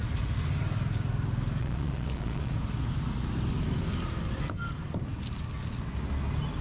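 Road traffic: a motor vehicle's low, steady engine rumble, with a sharp knock about five seconds in.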